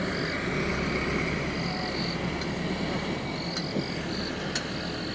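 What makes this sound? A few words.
frog chorus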